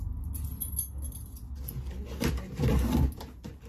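Handling noise: a string of small clicks and light clinks as small objects are handled in the hands, then a few louder rustles and knocks about two and a half to three and a half seconds in.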